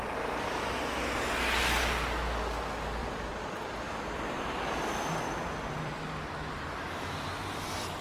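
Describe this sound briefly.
Street traffic on a busy multi-lane city avenue, cars and motorcycles passing steadily.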